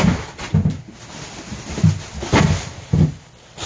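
A thin plastic shopping bag rustling and crinkling as it is lifted and handled, with about half a dozen sharper crackles.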